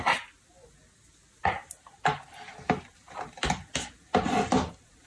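A spoon and a silicone spatula knocking and scraping against mixing bowls as melted chocolate is scraped out of a plastic bowl and folded into whipped cream in a glass bowl: a series of short knocks and scrapes, the longest near the end.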